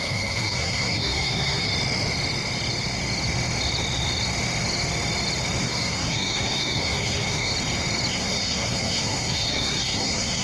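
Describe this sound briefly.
Evening insect chorus: crickets trilling steadily, with a repeating pulsed chirp running over the trill.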